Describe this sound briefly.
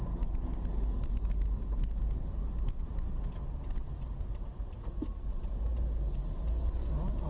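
Car interior heard from the dashboard while driving slowly in traffic: a steady low engine and road rumble throughout.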